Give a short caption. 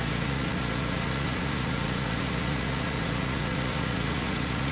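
Barreto 30-SG stump grinder's Vanguard engine running steadily under load while its cutter wheel grinds into a tree stump.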